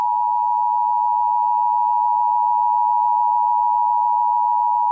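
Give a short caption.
Emergency Alert System attention signal, the steady two-tone alert of 853 and 960 Hz, played through an HD radio's speaker.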